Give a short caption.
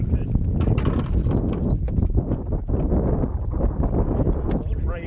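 Wind buffeting the camera microphone in a continuous heavy rumble.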